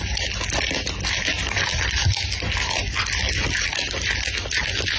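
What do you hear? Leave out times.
A dog biting and chewing a piece of raw meat: an irregular, continuous run of chomps and crunching.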